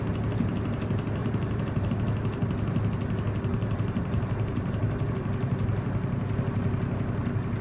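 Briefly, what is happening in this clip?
Gorenje SensoCare front-loading washing machine running with a steady motor hum while its drum turns in heavy suds, the suds-lock condition.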